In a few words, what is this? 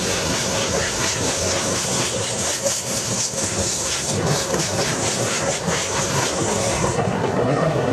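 steam train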